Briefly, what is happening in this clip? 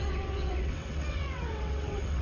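Domestic cats meowing: a string of short, mostly falling calls at different pitches.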